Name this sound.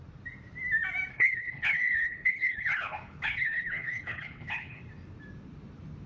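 animal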